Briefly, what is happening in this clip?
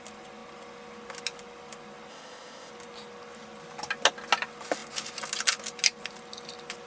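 Speaker cables and plugs being handled and connected to a desktop speaker system's subwoofer.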